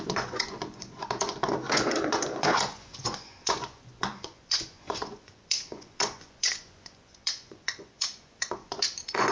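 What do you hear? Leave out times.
A fountain pen and a ballpoint pen being flicked, tapped and knocked against each other on a tabletop: a quick, irregular run of sharp plastic and metal clicks and taps.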